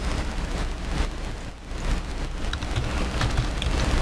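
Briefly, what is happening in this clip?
Loud steady hiss and crackle with a low hum underneath: the noise floor of a poor-quality microphone, heard with no voice over it.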